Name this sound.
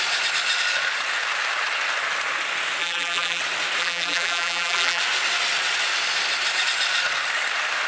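toy train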